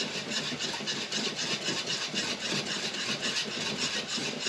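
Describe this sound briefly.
Metal whisk stirring briskly through a thick strawberry rhubarb jam mixture in a large stockpot, scraping the pot in a rapid, steady rhythm.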